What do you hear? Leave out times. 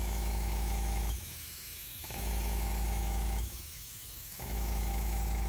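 Airbrush and its compressor spraying paint at about 40 PSI.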